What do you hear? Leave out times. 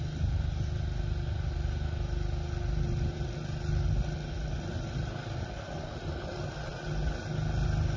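Small snowblower's engine running steadily under load as it throws heavy, wet snow.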